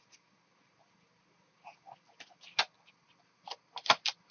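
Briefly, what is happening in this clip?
Paper being slid and lined up on a plastic paper trimmer, with faint rustling and a few sharp clicks of its parts.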